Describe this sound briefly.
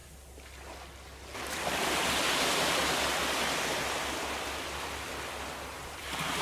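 Small waves washing in on the shore, each one swelling and fading away.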